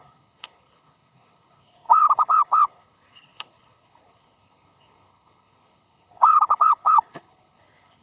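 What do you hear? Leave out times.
Zebra dove calling: three quick bursts of about five rapid staccato coos each.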